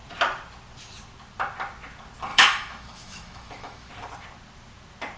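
Number cards clicking and tapping against a pegboard as they are hung on its pegs one after another: several sharp irregular clicks, the loudest a little under two and a half seconds in.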